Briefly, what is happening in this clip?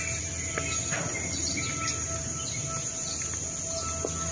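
Steady outdoor ambience: a high, even insect drone over a low rumble, with a few faint ticks.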